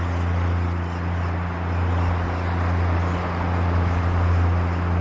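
A steady, low engine-like drone holding one pitch with a few overtones, over an even hiss of water and wind.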